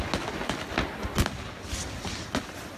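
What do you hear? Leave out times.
Fireworks display.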